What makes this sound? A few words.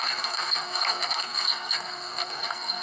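clicking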